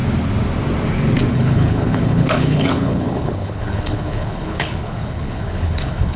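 Plastic parts of an action figure clicking and tapping as hands handle an accessory hand piece and fit it onto the figure's forearm: about half a dozen separate sharp clicks, spread out, over a faint low hum.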